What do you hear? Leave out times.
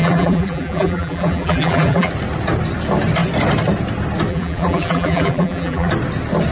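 Massey Ferguson MF 12 square baler running with its rebuilt plunger and new chains.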